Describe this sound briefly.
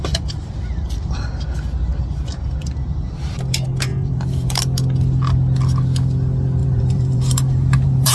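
Hands rubbing and scraping a rubber rack-and-pinion bellows boot as it is worked onto the steering rack.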